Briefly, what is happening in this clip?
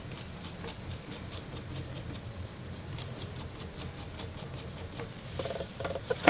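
A potter's tool scraping clay in a fast run of short ticks.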